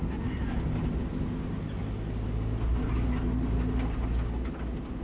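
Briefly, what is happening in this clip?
Honda Civic Type R EP3's 2.0-litre four-cylinder engine heard from inside the cabin while lapping a circuit, its revs rising and falling through the corners.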